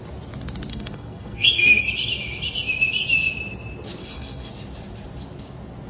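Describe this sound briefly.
Puppies whining.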